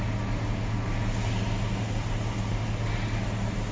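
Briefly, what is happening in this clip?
Diesel engines of heavy equipment running steadily.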